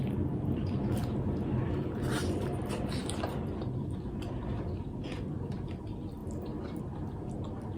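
A person chewing a mouthful of rice and dal with wet smacking clicks, and the soft squish of fingers mixing rice and dal in a steel plate, over a steady low hum.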